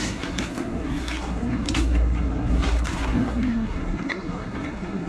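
A person chewing and biting mouthfuls of food close to the microphone, with irregular wet clicks and smacks.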